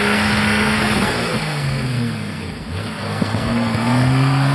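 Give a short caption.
An off-road 4x4's engine revving hard while its wheels spin in deep mud, stuck and trying to drive out.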